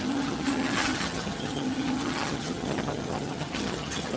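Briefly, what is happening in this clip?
Union Pacific passenger train passing at speed.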